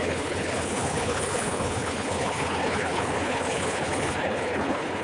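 Loud, steady rumble of drag-car engines running at the starting line, with a high hiss over it that drops away about four seconds in.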